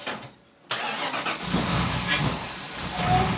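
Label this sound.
car engine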